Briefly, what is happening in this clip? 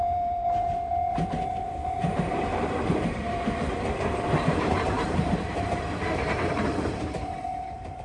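Level-crossing warning bell ringing steadily while an Enoden electric train passes over the crossing, wheels and running gear loud.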